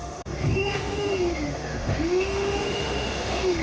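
Vacuum cleaner motor running, starting about half a second in, its pitch dropping and rising again twice.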